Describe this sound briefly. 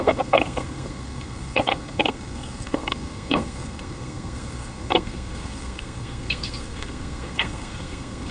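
Scattered light clicks and knocks from hands and parts being handled.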